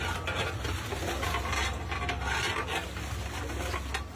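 A long metal ladle stirring and scraping through thick nihari in a large metal pot, with repeated short knocks and scrapes over a steady low hum.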